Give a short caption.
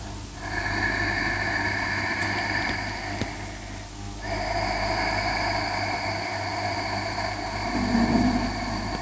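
A woman's slow, faint yoga breathing, ujjayi style.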